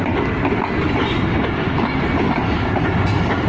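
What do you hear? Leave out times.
Pakistan Railways Shalimar Express passenger coaches rolling past on the track, a steady rumble with the clickety-clack of wheels over the rails.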